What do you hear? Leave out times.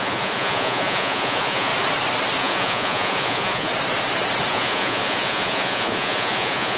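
Steady rushing noise of wind and water aboard a moving glacier cruise boat, even and unbroken.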